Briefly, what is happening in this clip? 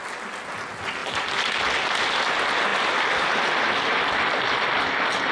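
Audience applauding in a theatre.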